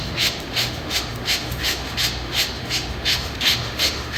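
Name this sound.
shock absorber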